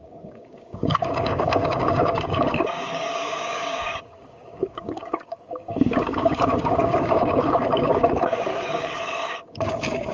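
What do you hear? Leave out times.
Scuba diver breathing underwater through a regulator.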